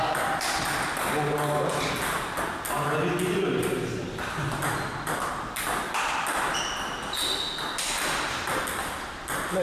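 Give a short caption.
Table tennis rallies: the ball clicks sharply off the rackets and the table in quick, irregular runs, with pauses between points. Voices murmur in the hall.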